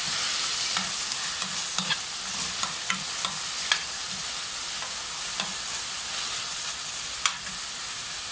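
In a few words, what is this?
frying pan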